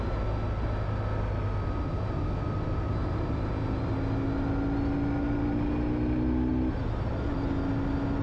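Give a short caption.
BMW R1150GS motorcycle riding at speed: its boxer twin engine running under a steady rushing of wind and road noise.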